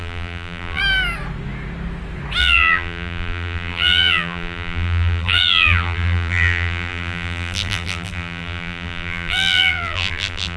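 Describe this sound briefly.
A young kitten meowing repeatedly.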